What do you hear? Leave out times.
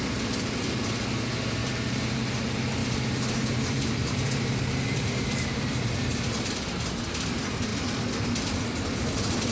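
Mercedes-Benz OM-924 LA 218 hp four-cylinder inline diesel of an OF-1722M city bus running on the move, with rattling and clicking.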